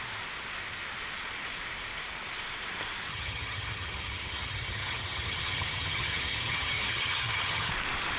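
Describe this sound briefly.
Steady rush of a flooded whitewater river around a kayak, heard close to the water.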